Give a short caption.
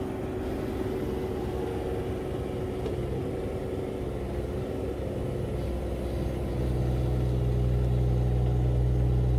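Kubota mini excavator's diesel engine running steadily while the machine works its boom and blade to climb up onto a trailer bed.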